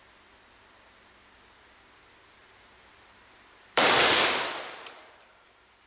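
A single loud, sharp bang about four seconds in, ringing out and fading over about a second and a half. Before it there is a faint steady background with a soft high chirp repeating about once a second.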